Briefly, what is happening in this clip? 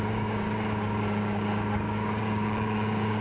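Racing outboard motor of a small stock hydroplane running flat out at a steady, unchanging pitch, heard close up from on board.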